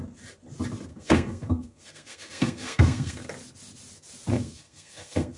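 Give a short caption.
A sponge scrubbing the wet stainless steel tub of a dishwasher around the filter well, scouring off limescale and grime.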